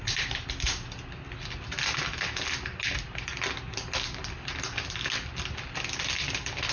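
Foil trading-card pack crinkling and tearing as it is ripped open by hand: a quick crackle about a third of a second in, then almost continuous crinkling from about two seconds in until near the end.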